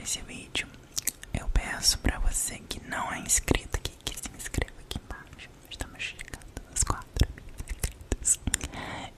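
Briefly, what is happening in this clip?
Whispering very close to a microphone, broken again and again by short, dry mouth clicks and smacks.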